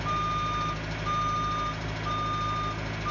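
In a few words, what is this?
boom lift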